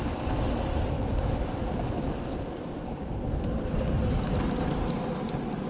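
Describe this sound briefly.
Longboard wheels rolling over pavement: a steady rumble with a faint hum, rising and falling in level, and a couple of sharp clicks.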